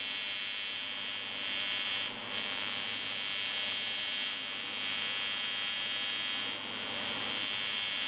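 AC TIG welding arc from a Lincoln Square Wave TIG 200 on aluminum, a steady electric buzz with a hiss over it, as a bead is run on a crack in a boat hull. The buzz dips briefly a few times.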